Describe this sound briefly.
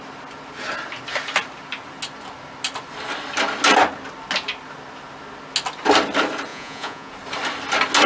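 A cat grabbing and climbing a cloth curtain: rustling and light clatter.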